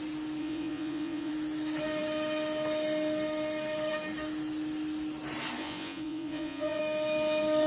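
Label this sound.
CNC router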